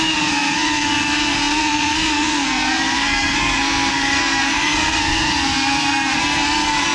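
Cinelog 35 FPV cinewhoop drone's motors and propellers buzzing steadily at high pitch, the pitch wavering slightly with throttle. Shortly before the end the motors spin down and stop, and a few faint knocks follow.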